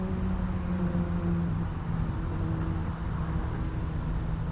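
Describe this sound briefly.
Car engine idling with a steady low rumble while the car stands still.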